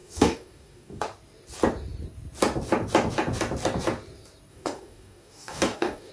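A paint-covered rubber balloon dabbed again and again onto a canvas lying on a table: soft taps, first one at a time, then a quick run of rapid dabs about two seconds in, then a few more.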